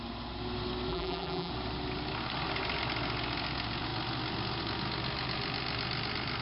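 Diesel engine of a Tecnoma Laser self-propelled crop sprayer running steadily while the machine drives slowly forward.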